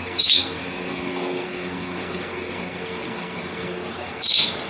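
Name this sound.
canary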